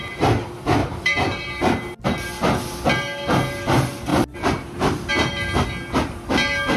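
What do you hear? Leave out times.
Steam locomotive working hard at low speed.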